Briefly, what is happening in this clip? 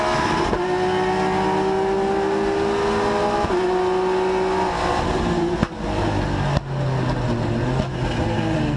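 Race car engine heard from inside the cockpit, pulling hard through the gears: its pitch climbs in long sweeps and drops back at each upshift.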